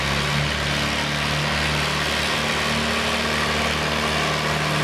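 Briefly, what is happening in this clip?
Antique Farmall tractor's engine working hard under steady load as it pulls a weight-transfer sled.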